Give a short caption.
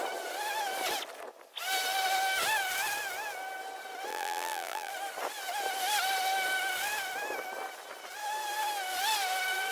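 Ryobi 36V battery lawn mower running while cutting grass, a high motor whine whose pitch wavers constantly. The whine drops out briefly a couple of times.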